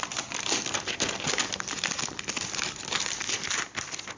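Clear plastic protective cover being peeled off a laptop and crinkled in the hands: continuous irregular crackling and rustling of thin plastic film.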